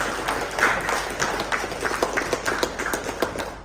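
Applause: many people clapping, thinning out near the end.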